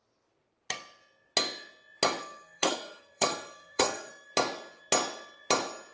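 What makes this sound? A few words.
hammer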